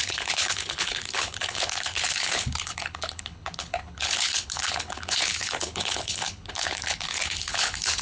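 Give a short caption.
Clear plastic lollipop wrapper crinkling and crackling in irregular bursts as it is pulled and peeled off the hard candy.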